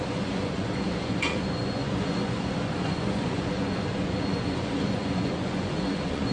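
Steady low mechanical drone, with a single sharp clack about one and a half seconds in, likely the wooden spatula striking the pan during stirring.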